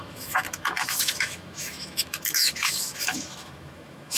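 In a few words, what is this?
book pages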